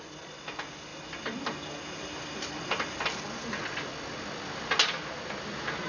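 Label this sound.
vibratory feeder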